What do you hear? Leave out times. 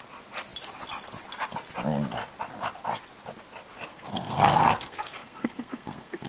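Two dogs play-fighting, growling in several short bouts between quieter stretches.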